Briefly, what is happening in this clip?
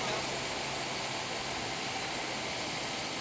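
A steady rushing background noise with a low hum running under it, and faint, indistinct voices.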